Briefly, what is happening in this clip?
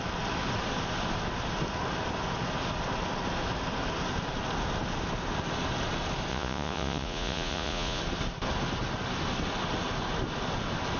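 A car driving in a storm, heard from inside.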